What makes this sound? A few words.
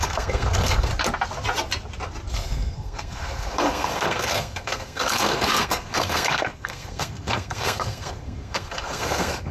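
aluminium foil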